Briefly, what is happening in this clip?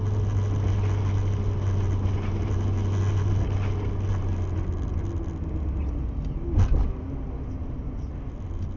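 Car's engine and road noise heard from inside the cabin: a steady low hum with tyre noise, broken by a few sharp knocks.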